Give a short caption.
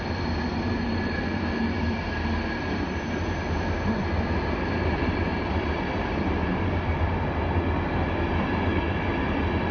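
Transport for Wales Class 67 diesel locomotive and its loco-hauled coaches rolling slowly past.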